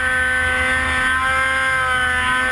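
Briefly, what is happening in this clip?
Polaris RMK snowmobile's two-stroke engine running steadily under throttle while climbing through snow.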